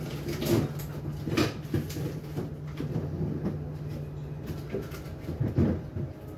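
Scattered knocks and clatters of things being handled, with the loudest about one and a half seconds in, over a steady low hum.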